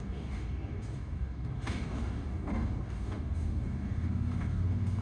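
Soft-shell rooftop tent being flipped open by levering its telescopic ladder: two sharp knocks from the frame and ladder, about a second apart, over a steady low rumble.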